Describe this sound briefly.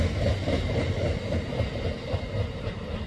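Freight train box wagons rolling past, their wheels clattering on the rails.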